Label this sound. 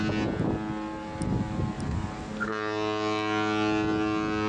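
ship horn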